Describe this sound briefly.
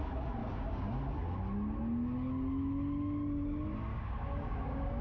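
BMW E30's M50B25 non-VANOS straight-six revving hard through a drift, with tyres squealing.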